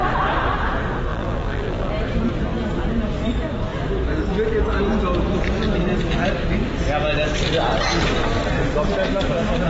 Berlin: Vermessungspunkt Maybachufer / Bürknerstraße - Klangvermessung Kreuzkölln ::: 23.07.2013 ::: 01:50
Berlin, Germany, 23 July, 01:50